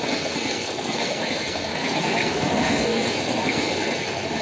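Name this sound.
train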